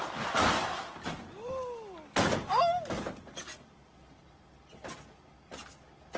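A sports convertible comes off a car hauler's steel ramps with a loud scraping, rushing noise, then hits a pickup truck with one heavy crash about two seconds in. A person cries out around the crash, and a few light knocks follow.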